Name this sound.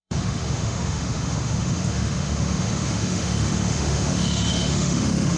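background noise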